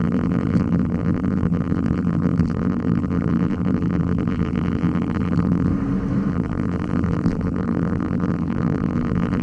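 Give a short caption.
Electric unicycle cruising at a steady speed: a steady motor hum over tyre noise on asphalt.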